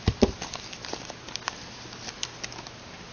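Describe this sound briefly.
Foil wrapper of an O-Pee-Chee hockey card pack being torn open and crinkled.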